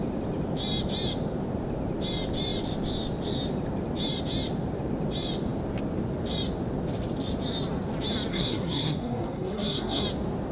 Soundscapes > Nature
AMBAlpn RaeLakes Cicadas, Birdsong, Distant Wind 02 ShaneVincent PCT25 20250708
General alpine lake ambience. Birds, cicadas, mountain wind This recording, along with the others in this pack, were taken during a 50-day backpacking trip along a 1000 mile section of the Pacific Crest Trail during the summer of 2025. Microphone: AKG 214 Microphone Configuration: Stereo AB Recording Device: Zoom F3 Field Recorder
afternoon, birds, cicadas, field-recording, wind